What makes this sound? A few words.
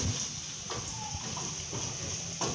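cooking pot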